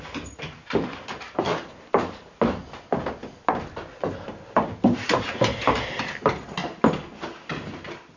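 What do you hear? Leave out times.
Footsteps of a person and a dog going up wooden stairs and across a wooden floor.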